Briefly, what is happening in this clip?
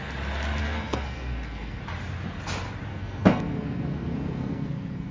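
Ice cubes clattering into plastic cups.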